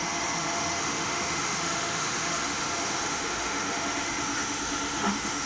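Truck-mounted concrete pump running steadily, its engine and hydraulics giving a constant mechanical hum with a faint whine. A single sharp knock comes about five seconds in.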